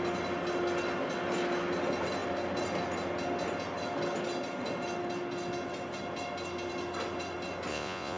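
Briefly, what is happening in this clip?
Bilevel gallery passenger cars rolling past close by, their wheels and trucks rumbling on the rails.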